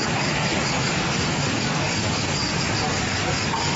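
Insects chirping in the trees in a steady pulsing rhythm of about four beats a second, over a soft outdoor hiss.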